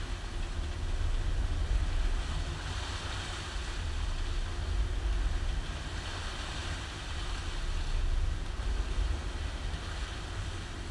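Boat running under way: a steady low engine rumble with a rushing wash of wind and water that swells and eases every few seconds.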